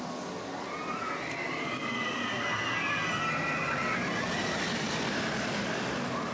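The Expedition Everest roller coaster train rushes past with a building rumble while many riders scream, their high wavering voices overlapping and rising and falling over a few seconds.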